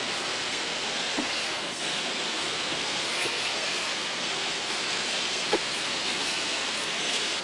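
Waterfall's steady rush of falling water, an even unbroken hiss, with a couple of faint brief sounds over it.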